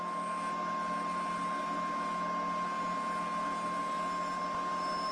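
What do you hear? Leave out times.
Powermatic table saw running at speed: a steady motor and blade whine with a lower hum.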